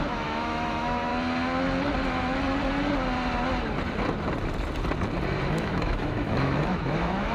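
Yamaha MT-09 three-cylinder engine of a kartcross racing car, heard on board while racing. The engine note holds high and fairly steady for about four seconds, then drops and climbs again several times as the driver lifts off and accelerates.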